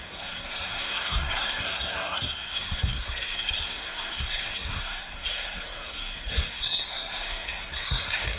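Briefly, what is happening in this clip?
Basketball bouncing and being dribbled on a modular plastic sport-court floor: irregular dull thumps, with players and spectators talking in a large hall.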